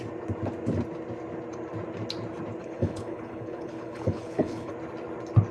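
A few light clicks and taps of a metal fork against a glass plate during eating, scattered irregularly, over a steady faint hum.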